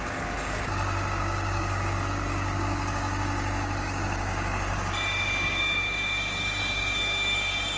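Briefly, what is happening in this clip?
Diesel engine of a JCB 3DX backhoe loader running steadily with a deep drone while it holds itself up on its boom and bucket.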